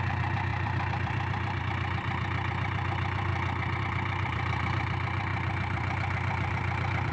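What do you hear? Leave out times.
Preet 6049 tractor's diesel engine running steadily under load as it pulls a spring-tine cultivator through dry soil.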